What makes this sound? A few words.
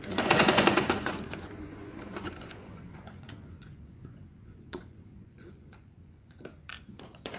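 sewing machine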